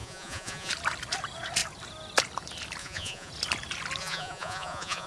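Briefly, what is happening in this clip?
Hands squelching and groping through wet mud in shallow water.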